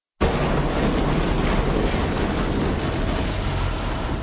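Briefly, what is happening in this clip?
Boat running over open water, with wind buffeting the microphone and water rushing past.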